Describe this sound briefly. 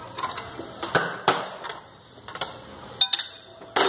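Steel fan clutch wrenches clinking and knocking against the fan clutch, water pump pulley and each other.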